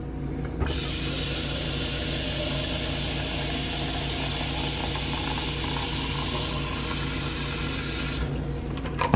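Kitchen faucet running water into a plastic tumbler. The stream starts about a second in and is shut off near the end, followed by a few sharp clicks.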